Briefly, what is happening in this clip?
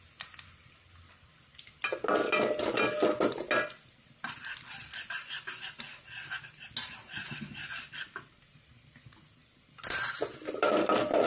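A wooden spatula stirs and scrapes chopped coconut frying in ghee in an aluminium pot, with a light sizzle. The stirring comes in spells.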